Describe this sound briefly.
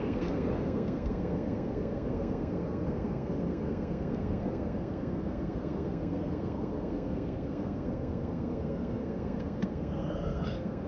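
Steady engine and road noise inside a moving vehicle's cabin.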